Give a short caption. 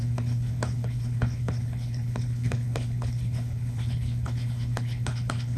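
Fingers scratching and tapping lightly on a paper book.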